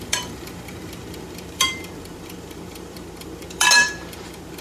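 Chopsticks knocking against a small saucepan as the last stir-fried food is scraped out into a bowl: three sharp metal clinks with a short ring, the loudest about four seconds in.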